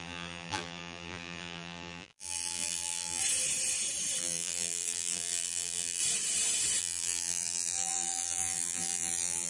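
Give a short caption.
Gas brazing torch flame hissing steadily while the copper discharge and suction lines are brazed onto a replacement refrigerator compressor.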